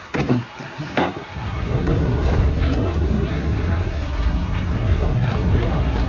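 A few sharp bangs in the first second or so, then a loud, steady, low rumble that holds to the end.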